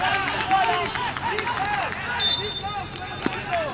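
Young men's voices shouting and calling over one another, players reacting to a penalty goal, with a few sharp claps or knocks among them. A brief high steady tone sounds about two and a half seconds in.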